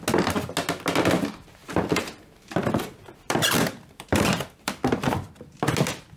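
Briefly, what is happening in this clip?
Footsteps of someone in slippers walking on stairs: soft footfalls one after another in a steady rhythm, in a small room.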